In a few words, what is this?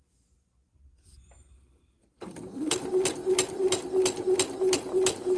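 sewing machine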